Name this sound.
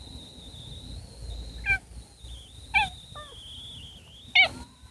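cat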